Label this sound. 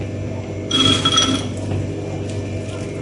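bowl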